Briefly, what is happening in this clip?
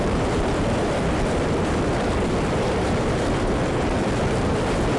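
Steady rush of wind on the microphone, mixed with engine and road noise, from a maxi-scooter riding at speed. The noise is unbroken and keeps an even level throughout.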